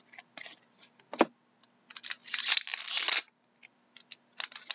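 Foil trading-card pack being torn open by hand: a few light clicks and rustles, then a loud crinkling tear lasting about a second, then more short crinkles near the end.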